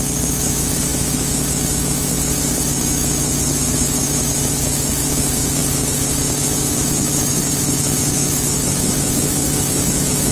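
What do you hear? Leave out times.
Steady hiss with a low electrical hum and a faint high whine, unchanging throughout: the background noise of an old broadcast or tape recording, with no distinct event.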